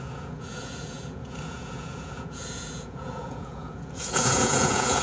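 A person slurping instant ramen noodles: a few short, quieter slurps, then one long loud slurp starting about four seconds in.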